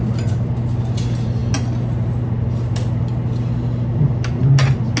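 Metal fork and spoon clicking and scraping against a dinner plate while eating, a handful of separate sharp clinks over a steady low hum.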